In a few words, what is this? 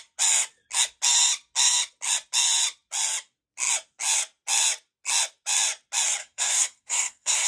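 lorikeet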